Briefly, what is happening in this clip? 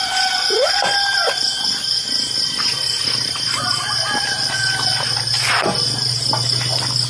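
Domestic cats meowing.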